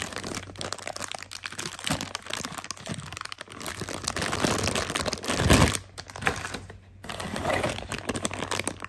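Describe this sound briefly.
Plastic packaging crinkling and rustling as small bagged parts are handled in a cardboard box, with a few sharp clicks.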